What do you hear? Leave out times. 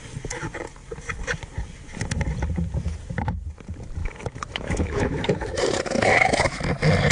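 Muffled underwater rumble of water moving around the camera, with many small knocks and bumps as the float line and bottle are handled.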